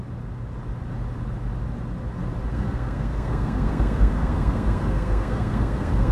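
Road traffic noise: a steady rushing that grows gradually louder, as a vehicle approaches, over a low steady hum.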